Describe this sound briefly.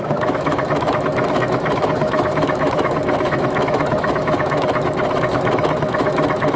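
Janome MC9000 computerized sewing machine sewing steadily at speed, a fast even run of needle strokes over a steady motor hum. It is sewing a wide Greek key decorative stitch with a satin-stitch foot.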